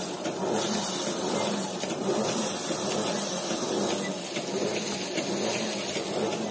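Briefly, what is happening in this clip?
Mini rice thresher running: its wire-loop drum spins with a steady mechanical hum while rice bundles are pressed onto it, the stalks thrashing against the wire teeth as the grain is stripped.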